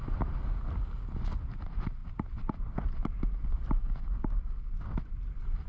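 Wind buffeting a moving action camera's microphone during a downhill ski run, a steady low rumble. About one and a half seconds in comes a run of sharp clicks, roughly three a second, that stops about four and a half seconds in.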